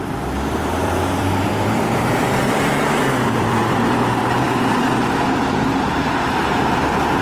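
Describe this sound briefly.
Fire trucks driving past, their diesel engines climbing in pitch in steps through the gears as they pull away, over tyre and road noise.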